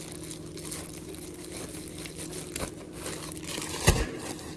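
Plastic bread bag crinkling as slices of sandwich bread are handled and pulled out, with a sharp click a little before three seconds in and one loud thump about four seconds in.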